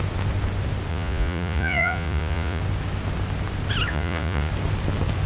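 Young kitten mewing twice, two short high calls about two seconds apart, over a steady low hum.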